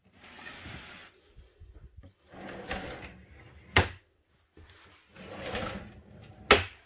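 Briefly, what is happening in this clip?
Pull-out wooden bed frame of an IKEA Hemnes daybed being slid along its runners: several scraping slides, three of them ending in a sharp knock as it meets its stop.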